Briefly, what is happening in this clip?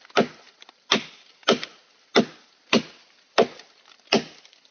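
Machete chopping into a fallen tree trunk.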